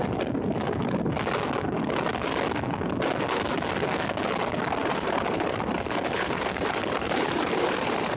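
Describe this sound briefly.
Motorboat underway at speed: a steady rush of wind buffeting the microphone and water along the hull, with the boat's engine running underneath.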